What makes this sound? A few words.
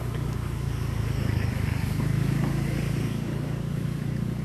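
motor vehicle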